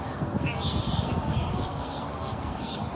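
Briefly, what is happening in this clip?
Birds chirping against a steady outdoor background hiss.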